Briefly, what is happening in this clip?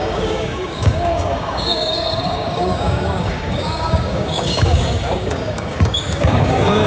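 Gym hubbub of overlapping voices from spectators and players in a large echoing hall, with a few sharp basketball bounces on the hardwood court.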